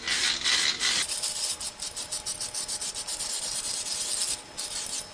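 Aerosol can of zinc primer spraying in a steady, faint hiss.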